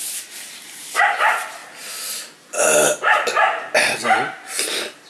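Dogs barking outside: a string of short barks starting a little over half a second in, set off by someone going into the garden to work.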